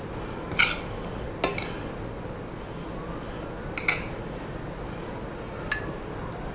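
Metal spoon clinking against a ceramic bowl while eating from it: about seven light, separate clinks, a second or two apart.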